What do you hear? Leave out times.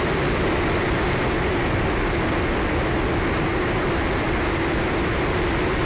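The electric motor and propeller of an FPV model plane in cruising flight, heard from the onboard camera.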